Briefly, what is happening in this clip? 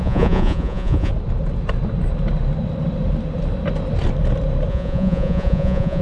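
City street traffic with a steady low rumble of wind on the microphone.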